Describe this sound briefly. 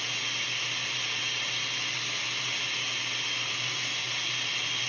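Countertop blender switching on and running steadily at full speed, puréeing bananas with water.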